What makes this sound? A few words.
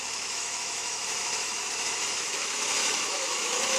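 tractor engine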